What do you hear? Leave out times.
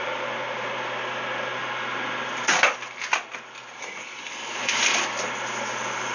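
Electric motor of a screw-cone log splitter running steadily while its spinning threaded steel cone bores into log rounds, which crack and splinter as they split apart. The splitting comes in several loud bouts of cracking over the steady motor hum.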